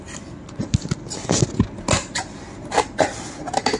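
Kitchen knife cutting the packing tape along the top seam of a cardboard box: a run of sharp, irregular scrapes and clicks, starting about a second in.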